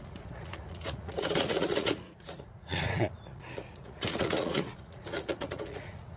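Envelopes scraping and rustling in a metal door mail slot, with the slot's flap clacking again and again as a cat inside pushes the mail back out.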